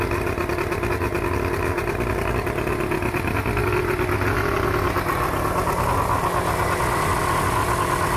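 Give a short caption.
Yamaha 115 hp two-stroke outboard running steadily on flush muffs.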